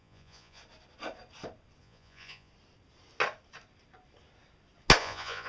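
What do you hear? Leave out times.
Steel parts clanking against each other and a steel workbench as a homemade differential assembly is handled and fitted.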